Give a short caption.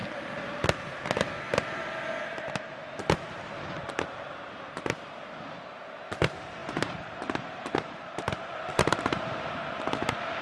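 Fireworks going off: many sharp bangs and cracks at irregular intervals, some in quick clusters, over a faint steady background.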